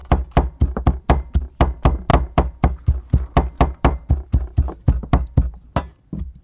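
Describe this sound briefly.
Cleaver mincing dried shrimp on a wooden chopping block.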